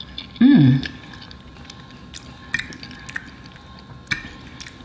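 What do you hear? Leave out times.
Close-miked eating sounds: soft chewing and wet mouth clicks, with a few light taps of a fork against the plate.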